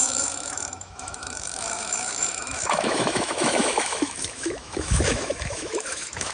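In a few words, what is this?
fishing reel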